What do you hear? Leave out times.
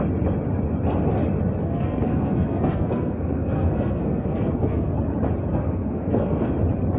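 Passenger coaches of an express train rolling past at close range: a steady rumble of wheels on rails, with a few faint sharp clicks from the wheels.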